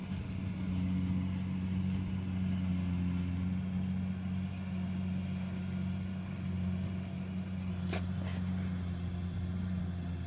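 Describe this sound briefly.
Kubota rice combine harvester's engine running steadily.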